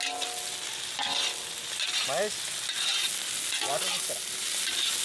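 Sliced onions sizzling in hot oil in a large iron kadai as a long-handled metal ladle stirs them, scraping and clinking against the pan about once a second.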